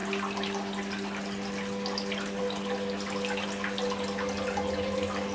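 Water trickling and splashing steadily down a small rock waterfall in a miniature aquarium diorama, with a steady low hum underneath.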